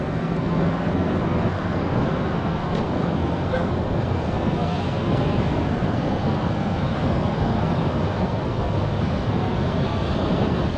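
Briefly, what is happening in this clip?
Car driving through city streets: steady engine and road noise with surrounding traffic.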